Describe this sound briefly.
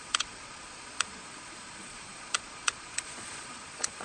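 Photo cameras clicking and beeping.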